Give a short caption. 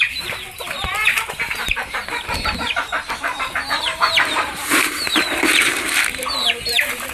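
Chickens clucking and calling.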